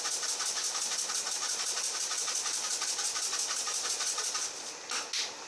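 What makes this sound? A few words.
spice grinder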